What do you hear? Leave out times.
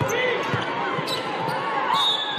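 Basketball game on an indoor hardwood court: the ball bouncing in irregular thuds and sneakers squeaking in short high chirps over a steady crowd murmur in a large hall.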